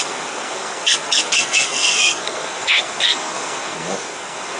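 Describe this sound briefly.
A small animal chirping and squeaking in short high calls, some sliding up and down in pitch.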